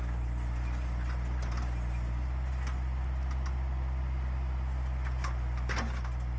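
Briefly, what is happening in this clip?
Bobcat S175 skid-steer loader's diesel engine running steadily under load as its backhoe attachment digs and lifts soil, with a few sharp knocks and clatters from the bucket and stones.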